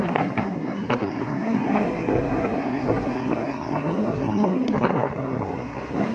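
Motorcycle engine running while riding, its pitch rising a little and then easing off, with wind buffeting the microphone.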